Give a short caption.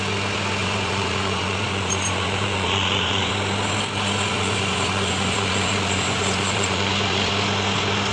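Metal lathe running steadily, spinning a 200cc CNG auto-rickshaw crankshaft assembly, with a steady low hum from its motor and drive.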